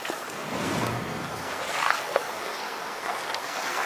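Waves and water noise on open water, with a low rushing swell about a second in.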